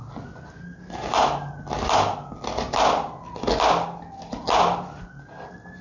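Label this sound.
knife chopping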